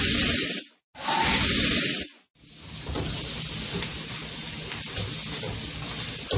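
Two loud bursts of noise, each about a second long, from an editing transition effect. Then tlacoyos sizzling steadily on a stovetop griddle, with a few light clicks of a spatula turning them.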